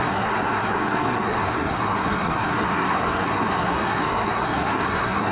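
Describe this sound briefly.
Triumph Tiger 800 XRt motorcycle cruising at a steady speed.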